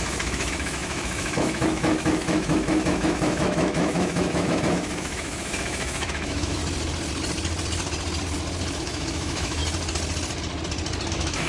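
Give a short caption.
Steady running of a motor, with the hiss of a compressed-air paint spray gun coming in short spells as paint is sprayed.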